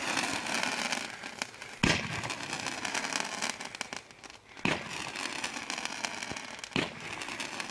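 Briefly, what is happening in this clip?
An old consumer firework cake firing its shots one at a time.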